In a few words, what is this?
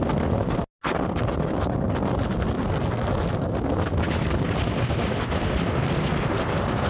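wind noise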